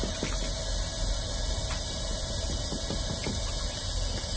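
Light, quick taps on the UV-cured pipe casting, several a second through the first three and a half seconds, showing that the liner has hardened. Under them a steady hum runs on from the packer equipment.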